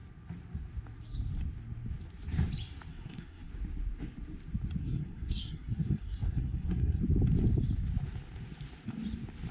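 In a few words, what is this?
wind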